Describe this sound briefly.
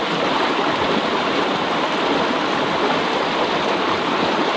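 River water flowing, a steady, even wash of sound.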